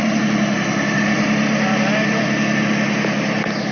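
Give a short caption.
Jeep Cherokee XJ engine pulling at low revs as the truck crawls up a steep slickrock face, growing steadily louder.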